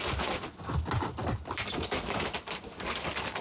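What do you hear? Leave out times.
Two young cats at rough-and-tumble play, chasing a feather wand toy: irregular thumps, patters and scrabbling of paws as they pounce, land and run, with rustling of the bedding underneath.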